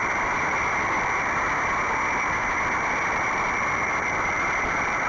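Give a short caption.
The Spitfire Mk.IX's Rolls-Royce Merlin V12 runs steadily in flight, mixed with the rush of airflow, heard from on board the aircraft.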